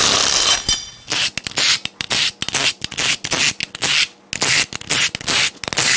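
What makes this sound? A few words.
cordless ratchet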